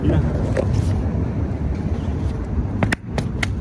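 A spare steel wheel and tyre rolled by hand over concrete pavement, a steady low rumble, followed by a few sharp knocks near the end as it is handled.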